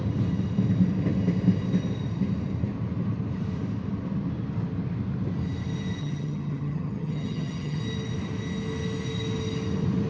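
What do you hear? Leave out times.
Double-stack intermodal freight cars rolling past on a downgrade.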